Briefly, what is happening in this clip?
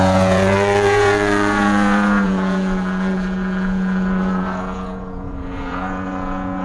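Twin-cylinder two-stroke gas engine with tuned pipes (a DA 120) driving the propeller of a 140-inch RC Bushmaster in flight.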